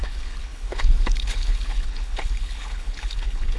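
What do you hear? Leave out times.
Stand-up paddleboard moving through calm sea: irregular small splashes and slaps of water at the board's nose and paddle, over a steady low rumble.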